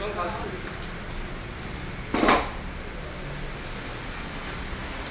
Jilin Rd., Taipei City - Walking on the road
Walking on the road, from Dehui St. to Nong'an St., A variety of restaurants and shops, Pedestrian, Traffic Sound, Motorcycle sound
Binaural recordings, ( Proposal to turn up the volume )
Zoom H4n+ Soundman OKM II
15 February, 17:46